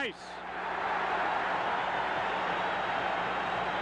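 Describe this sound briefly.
Hockey arena crowd noise during play, a steady murmur of many voices heard through an old broadcast recording with a constant low hum.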